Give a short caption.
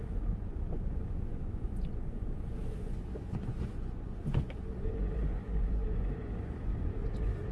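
Car driving at low speed on city streets, heard from inside the cabin: a steady low rumble of engine and tyre noise.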